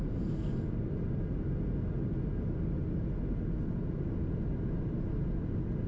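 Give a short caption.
Steady cabin noise of a Boeing 737-800 in flight, heard from a window seat beside the wing: a dense, even rumble of airflow and its CFM56 engines, with a faint steady hum above it.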